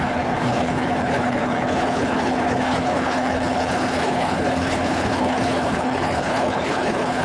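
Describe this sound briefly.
A boat's engine running steadily under way: an unchanging drone with a couple of steady tones, over a constant rush of noise.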